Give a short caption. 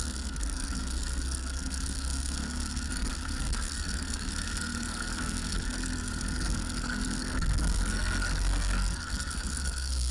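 Go-kart engine heard from an onboard camera on the kart, its high-pitched note rising and falling several times as the kart speeds up and slows through the lap. A heavy, steady low rumble of wind and vibration on the microphone lies under it.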